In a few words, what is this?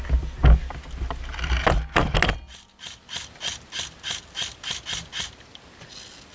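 airsoft rifle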